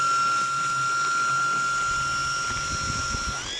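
Electric pump of a Gloria Multijet 18V cordless medium-pressure sprayer running with a steady high whine while it shoots a straight jet of water, drawing the water from a plastic bottle. Near the end the whine steps up in pitch.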